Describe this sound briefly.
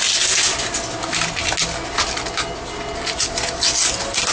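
A plastic toy puppy carrier being unwrapped and opened by hand.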